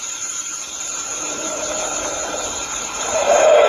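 Car tyre and engine noise that builds from near silence, growing louder near the end as the car is driven hard through a tight slalom.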